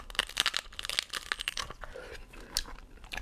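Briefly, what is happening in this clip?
Hard shell of a cooked slipper lobster cracking and crunching as it is pried apart by hand and bitten, a steady run of sharp cracks and crackles.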